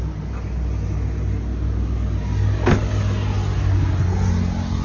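Car engine running with a steady low rumble. About two and a half seconds in comes one brief sharp whoosh.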